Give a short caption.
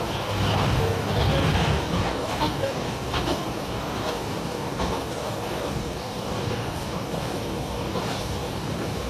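Running noise inside a Yamagata Railway YR-880 light diesel railcar on the move: a steady rumble of the diesel engine and the wheels on the rails, with scattered clicks from the wheels over the track.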